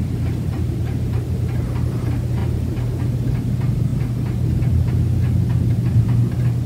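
Antique German wall striking clock's pendulum movement ticking steadily and faintly, over a low steady hum.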